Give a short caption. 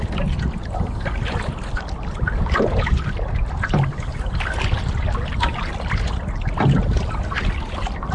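Small waves lapping and splashing against a canoe's hull, with irregular trickles and little splashes, over a steady low rumble of wind on the microphone.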